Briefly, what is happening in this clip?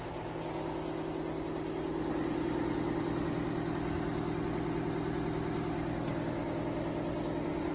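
Detroit Diesel 8V-92 two-stroke V8 diesel of an Oshkosh M1070 truck tractor idling steadily.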